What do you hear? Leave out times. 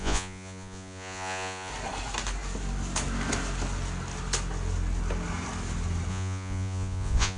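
Cardboard packaging of an aquarium filter being handled.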